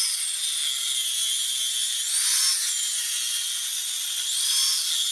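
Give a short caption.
Handheld electric circular saw ripping lengthwise through a wooden board, the motor's whine wavering under load.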